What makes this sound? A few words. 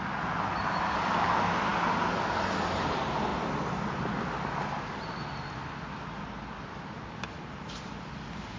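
traffic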